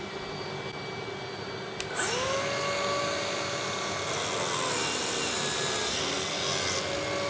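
Workshop vacuum running on the hose of a Makita biscuit joiner. About one and a half seconds in, the joiner's motor starts with a rising whine, then holds a steady pitch that sags briefly as the blade plunges into the board to cut a biscuit slot. Both machines stop together near the end.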